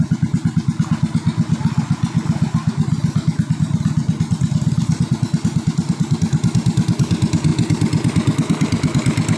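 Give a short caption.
Engine of a small motorised wooden boat running steadily with an even, rapid pulse.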